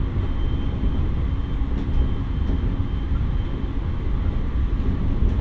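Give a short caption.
E501 series electric train running, heard inside motor car MoHa E501-2: a steady low rumble of wheels and running gear on the rails. A faint high whine fades in and out over it.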